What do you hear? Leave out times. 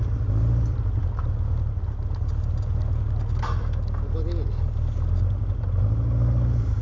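Birkin Seven open sports car's engine running at low speed while the car moves slowly, a heavy low rumble picked up by the car-mounted camera.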